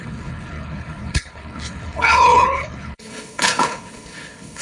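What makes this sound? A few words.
cat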